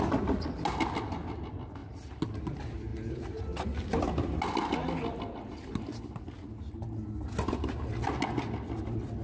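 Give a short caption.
Frontenis rally.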